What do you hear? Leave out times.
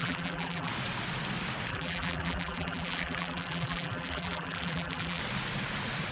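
Water from a wall fountain pouring down and splashing in a steady, unbroken rush.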